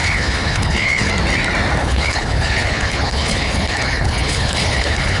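Crows cawing repeatedly, faint, over a low steady hum with scattered light crackles.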